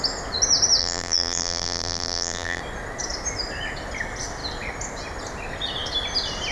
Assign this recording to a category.
Soundscapes > Nature